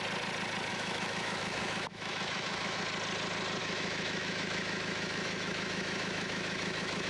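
Caterpillar 416C backhoe's four-cylinder diesel engine idling steadily after a fuel filter assembly change, running without fuel leaks. There is a brief break in the sound about two seconds in.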